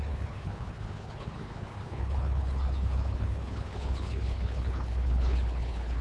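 Footsteps on a grass lawn, with a low rumble that grows louder about two seconds in, and a few faint high chirps.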